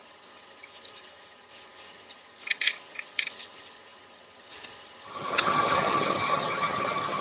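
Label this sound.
foam handling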